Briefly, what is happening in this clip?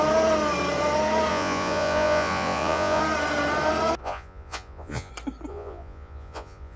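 A steady whine that wavers slightly in pitch, from the electric motors of a toddler's spinning ride-on bumper car.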